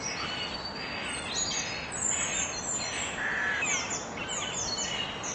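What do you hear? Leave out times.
Several birds singing together in a continuous chorus of quick high chirps and trills.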